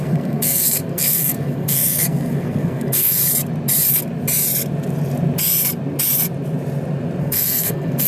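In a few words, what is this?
paint sprayer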